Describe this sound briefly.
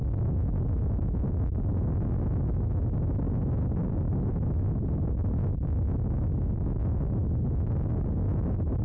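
Vehicle driving along at speed: a steady low rumble of engine and road noise, with wind buffeting the microphone.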